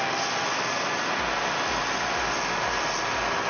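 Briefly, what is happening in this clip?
John Deere 7530 tractor's engine working under load, together with its front flail mower and rear Agrator rotary top miller running: a steady, dense mechanical noise.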